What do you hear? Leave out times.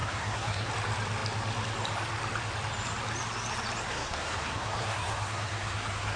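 Shallow stream flowing over riffles, a steady rushing of water, with a steady low hum under it and a few faint high chirps.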